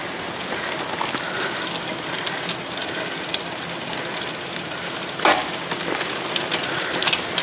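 Insects trilling steadily at a high pitch, with faint chirps repeating a few times a second. One sharp click about five seconds in.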